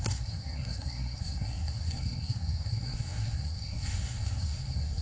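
Insects trilling steadily in forest undergrowth, one unbroken high-pitched buzz, with a sharp snap or click just after the start.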